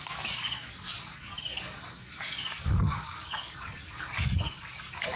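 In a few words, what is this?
insects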